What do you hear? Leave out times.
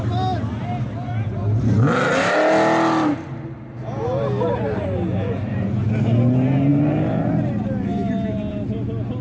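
Several car engines revving and accelerating away one after another, each a rising run of engine pitch.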